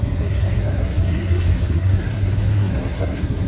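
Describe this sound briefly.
Outdoor ambience of a city square: a steady low rumble, with faint voices of people nearby.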